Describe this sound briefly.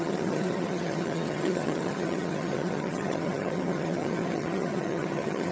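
Steady whirring noise at a gas stove where a pot of stew is boiling, with a few sharp knocks of a wooden spatula against the stainless steel pot.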